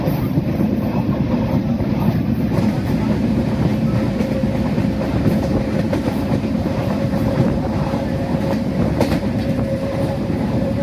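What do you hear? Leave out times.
Moving passenger train heard from an open coach doorway: a steady rumble and clatter of wheels on the rails.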